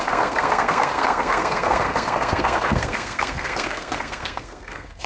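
Audience applause, a dense crackle of many hands clapping, loud for about three seconds and then dying away.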